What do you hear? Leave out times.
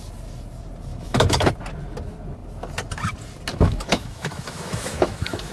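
Chevrolet SUV's engine running at low speed as it tows an enclosed aluminum trailer forward and stops. There are several loud clunks and rattles.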